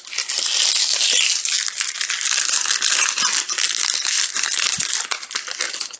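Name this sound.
plastic wrapper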